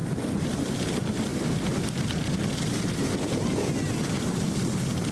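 Wind rumbling steadily and loudly on a camcorder microphone as its carrier skis downhill.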